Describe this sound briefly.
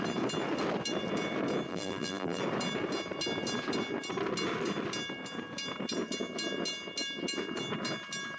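Steam locomotive running with rapid, even exhaust beats and a long whistle chord held over them.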